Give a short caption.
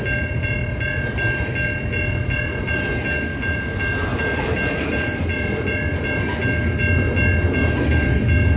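Double-stack intermodal well cars rolling past close by: a steady low rumble of steel wheels on rail, with a steady high-pitched whine over it.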